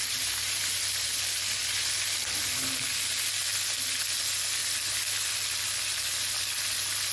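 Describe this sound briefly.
Whole rats coated in lemongrass and chili shallow-frying in hot oil in a wok, sizzling steadily as they turn golden.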